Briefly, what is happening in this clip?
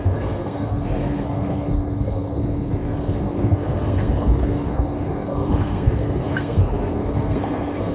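Insects chirring in a steady high-pitched chorus, with a faint steady low hum underneath.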